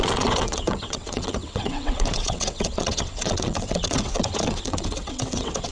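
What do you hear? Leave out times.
Racing pigeons cooing close by, with many sharp taps as they peck at the loft floor.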